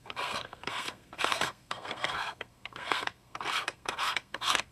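Fingers unscrewing a screw-on Zeikos 0.34x fisheye/macro lens attachment from the camera's lens, the threads and hands rasping and rubbing close to the microphone in a run of short, irregular scrapes, about two a second.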